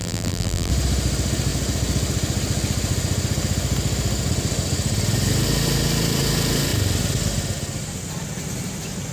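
Heavy diesel truck engine running at low revs with a steady, pulsing rumble. It rises briefly in pitch about five to seven seconds in, then fades near the end.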